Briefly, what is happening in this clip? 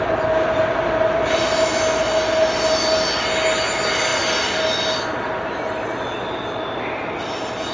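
Autorack freight train rolling away on the rails with a GE ET44AH locomotive pushing at its rear, its noise fading steadily as it recedes. A steady high-pitched wheel squeal carries through and fades with it.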